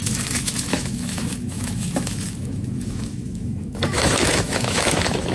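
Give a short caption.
Plastic cling wrap crinkling and rustling as it is folded tightly around uncooked spring rolls.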